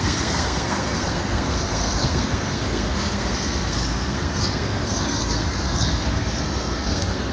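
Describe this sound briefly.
Steady outdoor background noise with a low rumble, and small birds chirping again and again throughout.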